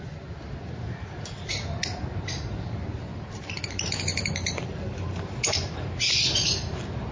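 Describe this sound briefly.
Caged lovebirds chattering and squawking in a dense, shrill, continuous stream over a steady low hum.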